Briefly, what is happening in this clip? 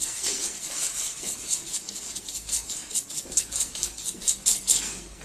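Small brush scrubbing the corroded pins of a phone's display board connector: quick, irregular, light scratchy strokes of bristles on the metal and plastic, to clean off water and oxidation.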